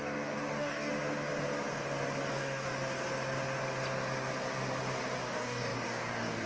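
Small outboard motor running steadily on a boat under way, an even engine drone whose pitch sinks slowly as the boat draws away.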